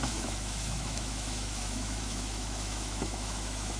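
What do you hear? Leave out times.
Excavator's diesel engine running steadily over the rush of water pouring through a breached beaver dam, with a few sharp knocks as the bucket digs into the dam's sticks and mud.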